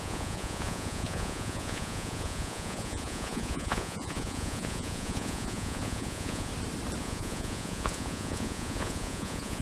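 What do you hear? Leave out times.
Steady, even outdoor hiss along a wooded trail.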